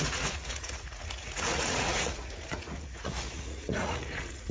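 Plastic bag of flour tortillas crinkling in two rustles as a tortilla is pulled out, then a few light knocks and scrapes of a wooden spoon scooping filling in a skillet.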